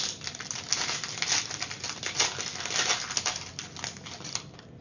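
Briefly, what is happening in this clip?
Scattered taps, clicks and scrapes as a cardboard trading-card box is cut open and handled.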